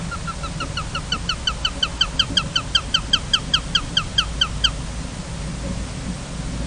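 Eurasian sparrowhawk calling a rapid series of short, downward-slurred notes, about five a second, growing louder and then stopping abruptly about four and a half seconds in.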